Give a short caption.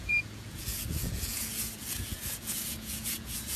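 Handheld metal-detecting pinpointer swept through thick grass.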